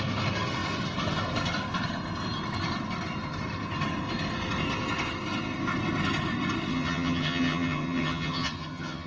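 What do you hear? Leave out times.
Claas Quadrant 2200 large square baler working straw behind a Claas tractor: a steady engine and drivetrain hum.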